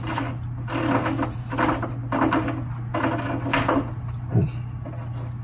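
Screw-in electric water heater heating element being unscrewed from its tank port: a series of short rough metal scraping strokes from the threads, with a sharp click about three and a half seconds in, over a steady low hum. The element is the faulty one that was tripping the breaker.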